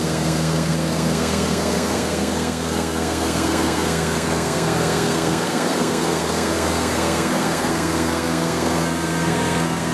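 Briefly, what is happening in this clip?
Cessna 172's piston engine and propeller running steadily, heard from inside the cabin.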